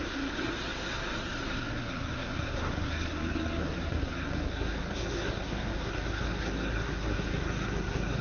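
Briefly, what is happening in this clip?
Audi TT 2.0 TFSI (EA888) turbo four-cylinder idling steadily, its noise from the freshly replaced vacuum pump and high-pressure fuel pump roller tappet now not very loud at all.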